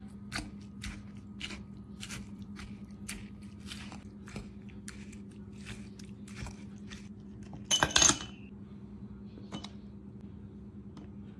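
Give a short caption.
Kitchen food-prep sounds over a steady low hum: a cleaver cutting through watermelon on a wooden cutting board, a wooden muddler knocking and crushing watermelon in a glass bowl, and lime and ice going into a drinking glass.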